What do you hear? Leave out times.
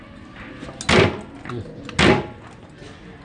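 Meat cleaver chopping raw meat on a wooden chopping block, each blow a sharp knock of the blade into the wood.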